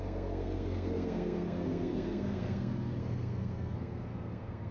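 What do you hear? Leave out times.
A vehicle passing nearby.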